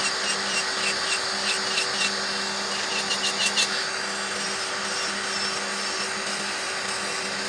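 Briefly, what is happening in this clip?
Electric nail drill (pen-style nail machine) running with a steady motor hum as its bit files gel off a fingernail.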